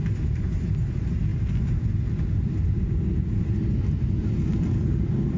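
Jet airliner cabin noise heard from inside at a window seat: a steady low rumble of engines and airflow during the descent toward landing.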